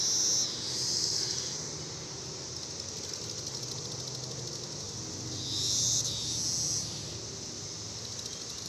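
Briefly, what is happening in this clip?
Periodical cicadas buzzing in a steady high chorus.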